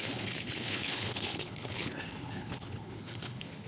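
Crinkly rustling of hands rummaging for the next hair rubber bands. It is strongest over the first two seconds, then a few fainter rustles follow.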